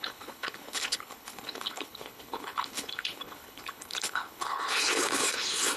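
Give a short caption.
Close-up mouth sounds of someone biting and chewing small whole octopus: many quick wet clicks.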